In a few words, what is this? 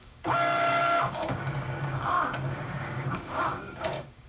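cutting machine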